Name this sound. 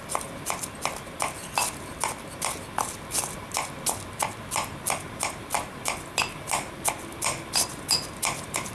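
chopsticks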